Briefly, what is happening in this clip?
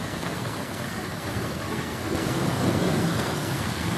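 Heavy rain pouring down steadily in a thunderstorm.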